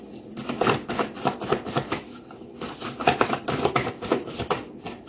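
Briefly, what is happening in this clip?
A deck of tarot cards shuffled by hand, the cards clicking and slapping against each other in quick runs with brief pauses between them.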